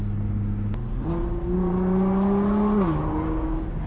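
Nissan R35 GT-R's twin-turbo V6 heard from inside the cabin: it runs steadily, then pulls up through the revs under acceleration for a little under two seconds, and drops in pitch at an upshift about three seconds in before running on steadily.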